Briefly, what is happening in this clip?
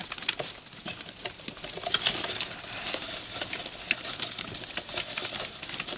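Young rats' claws scratching and pattering on a cardboard box as they clamber over and through it: a busy run of irregular small clicks and scrabbles.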